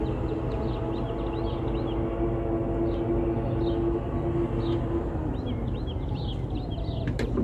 Sound effects > Vehicles
VEHMech-Samsung Galaxy Smartphone, CU Automatic Trunk, Close Nicholas Judy TDC
An automatic trunk closing. Birdsong in background.
automatic, car, close, Phone-recording, trunk